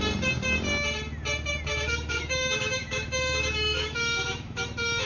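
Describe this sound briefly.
A toy RC pickup's sound module playing a multi-tone telolet horn tune in two long passages, over a steady low engine hum. Between the passages the electric drive motor whines up and down as the truck moves.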